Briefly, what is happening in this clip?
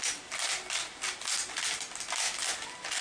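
3x3 Rubik's cube being turned by hand, its layers clicking in quick irregular runs with short pauses between them, as the cube is scrambled from solved.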